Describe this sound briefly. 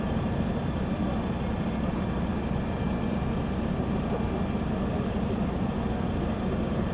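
Fire engine diesel engines and pumps running in a steady drone, supplying water to the hoses and the aerial ladder's monitor.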